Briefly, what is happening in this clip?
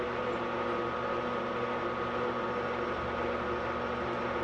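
Metal lathe running at a steady speed, a steady whine over a noisy hum, with the cutting tool turning down the lip of the spinning workpiece.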